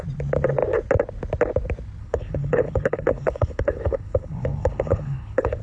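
A rapid, irregular run of light clicks or taps, several each second.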